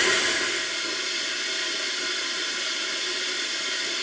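Steady hiss of compressed air from a leak-down kit feeding a cylinder, holding the valve against its seat while the valve spring is off. It drops in level about a second in, then stays even.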